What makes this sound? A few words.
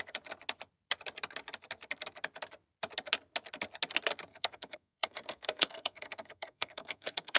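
keyboard typing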